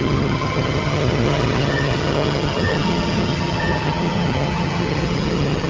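Passenger train running past: a steady rumble with a low hum and faint higher whine.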